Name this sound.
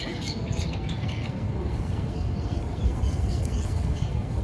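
bird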